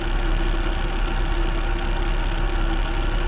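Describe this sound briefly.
Harvest truck's engine idling steadily while the truck stands still, heard as a low hum through the truck body.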